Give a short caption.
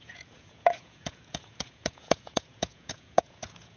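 A kitchen knife cutting limes on a wooden chopping board.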